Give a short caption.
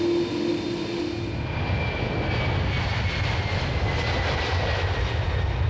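Airbus Beluga ST's GE CF6 turbofans.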